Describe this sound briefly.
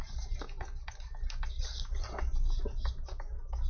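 Irregular small clicks and ticks of a precision screwdriver driving the screws that hold a MacBook Air motherboard into its aluminium case, over a steady low hum.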